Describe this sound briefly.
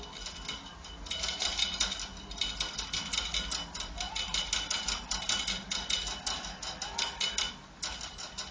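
A young rabbit drinking from a hanging water bottle, licking the metal spout so that it clicks in a fast, steady run. The clicking stops briefly a few times.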